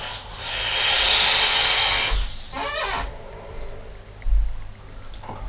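A long hissing draw, about a second and a half, as air is pulled through the Infinite CLT V3 sub-ohm rebuildable dripping atomizer on a high-wattage box mod, followed by a short rough breath about two and a half seconds in and a low knock a little later.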